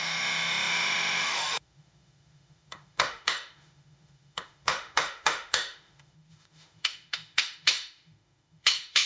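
Small rotary tool grinding down the head of a steel pivot pin with a steady whine, cutting off about one and a half seconds in. Then a hammer taps the pin out of the aluminium tong head, about a dozen sharp metal strikes in quick groups of two to four.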